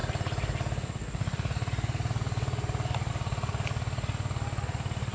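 A motor running steadily, heard as a fast, even throb of about a dozen pulses a second, with a thin high steady tone above it.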